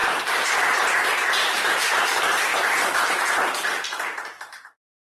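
Audience applauding, a steady patter of many hands clapping that cuts off suddenly about five seconds in.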